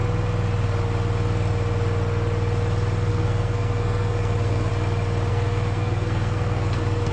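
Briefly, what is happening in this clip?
Toro Dingo compact utility loader's engine running steadily at speed with a steady whine.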